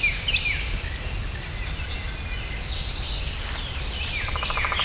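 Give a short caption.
Several wild birds singing and calling in woodland.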